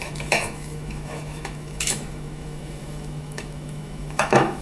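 Steel knife and fork cutting a steak on a ceramic plate: a few faint, scattered clicks and a short scrape, with one sharper click near the end.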